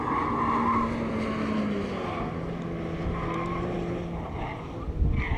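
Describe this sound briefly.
Mitsubishi Lancer Evolution's turbocharged four-cylinder engine pulling hard, its pitch rising and falling with the throttle, while the tyres squeal through the turns of an autocross course.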